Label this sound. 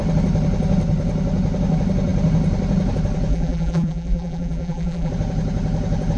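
motorcycle engine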